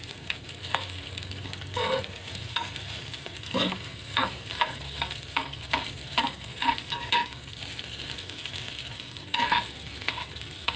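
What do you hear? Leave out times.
Fried rice sizzling in a cast iron pan while two metal spoons stir and scrape it, clicking against the pan.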